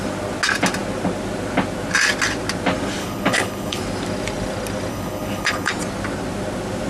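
Small metal lighter parts clicking and tapping against a metal tray as they are handled and set down: a handful of sharp clicks, a short scrape about two seconds in, and two quick clicks near the end.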